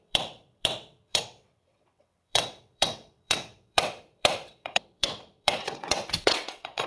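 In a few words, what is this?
hammer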